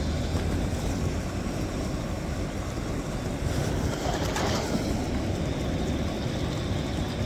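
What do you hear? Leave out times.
Steady outdoor background noise.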